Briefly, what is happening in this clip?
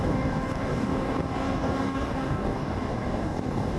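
Motorcycle engine running under way, heard from a camera mounted on the bike, over a steady rush of noise.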